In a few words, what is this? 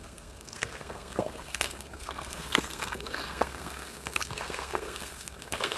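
mud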